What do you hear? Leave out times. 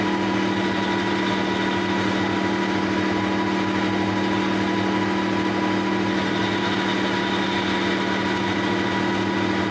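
Weiler Matador SV lathe running steadily at 800 rpm, its motor and gearing giving a constant hum with several held tones, while a carbide insert takes a light hand-fed facing cut across a 20 mm mild steel bar.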